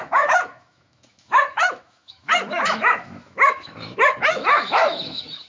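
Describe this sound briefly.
A person laughing in repeated bursts while two dingoes play chase.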